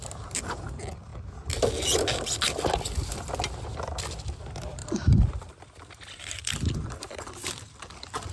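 Dry bamboo twigs and leaf litter crackling and scraping in irregular bursts as someone pushes in among the spiny stems of a bamboo clump. A dull low thump about five seconds in is the loudest sound.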